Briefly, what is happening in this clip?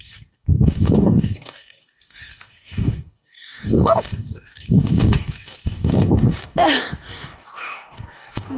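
A boy's wordless exclamations and breathing while jumping on a trampoline.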